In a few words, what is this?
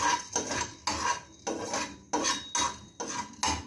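spatula in pan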